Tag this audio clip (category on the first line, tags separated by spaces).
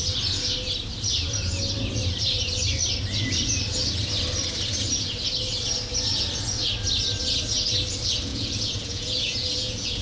Soundscapes > Nature
nature outdoor birds summer field-recording italy freesound20 ambience dawn